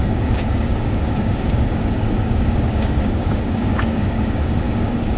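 Steady low rumble of a parked car running, heard inside the cabin, with a few faint clicks from eating.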